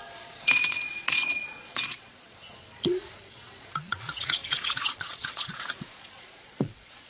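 A highball being made: ice cubes dropped into a glass with three sharp clinks, the glass ringing, then liquid poured into it, splashing and glugging for a couple of seconds, with one more clink near the end.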